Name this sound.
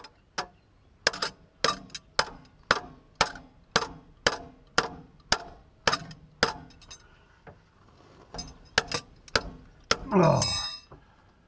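metal tapping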